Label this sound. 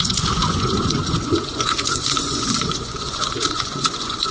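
scuba bubbles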